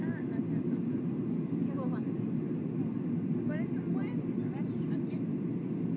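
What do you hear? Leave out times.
Steady low roar of an airliner cabin in flight: engine and airflow noise heard from a window seat, with faint passenger voices underneath.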